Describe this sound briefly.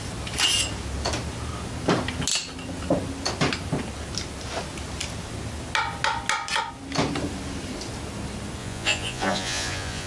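Metal clinks and clicks of an engine rear cover, its bolts and hand tools being handled and fitted against an engine block, with short ringing after some knocks.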